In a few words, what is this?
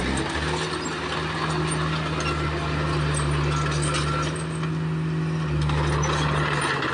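bulldozer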